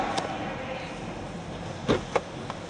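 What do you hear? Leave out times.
Two quick clicks from a Geely Okavango's glove box latch as it is opened, its lid swinging down slowly. Faint voices murmur in the background earlier on.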